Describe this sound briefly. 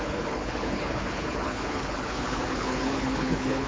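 Fixed-wing VTOL drone's propeller humming steadily overhead over a background hiss.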